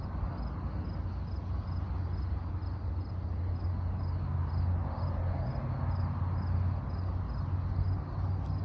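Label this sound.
cricket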